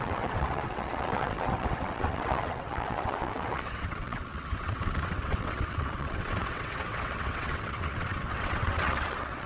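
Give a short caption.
Honda Navi scooter's 109cc single-cylinder engine pulling at full throttle.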